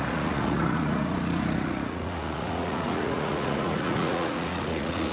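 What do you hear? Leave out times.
Busy city street traffic: car and auto-rickshaw engines running and vehicles passing, with people's voices mixed in.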